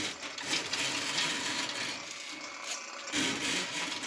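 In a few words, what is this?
drain snake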